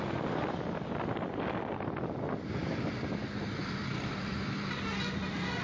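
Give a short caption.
Road traffic noise around a moving tour bus: a steady rumble of engines and tyres.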